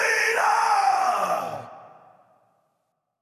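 Drawn-out vocal sound falling in pitch, fading out about two seconds in, then silence.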